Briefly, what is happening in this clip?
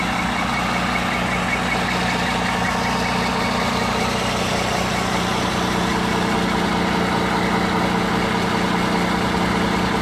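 MAN 19.463's straight-six diesel idling steadily, heard up close at the engine with the oil filler cap removed.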